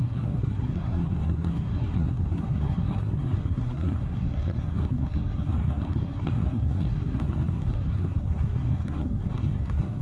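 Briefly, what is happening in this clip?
Bunsen burner flame burning with a steady low rush.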